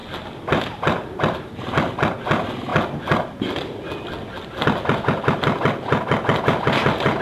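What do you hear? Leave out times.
Airsoft guns firing: scattered short bursts.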